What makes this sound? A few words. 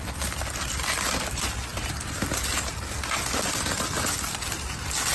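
plastic wrap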